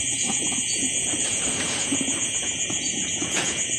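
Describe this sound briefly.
Steady high chirring of insects, with faint handling noise from a plastic motorcycle headlight assembly being pried apart by hand.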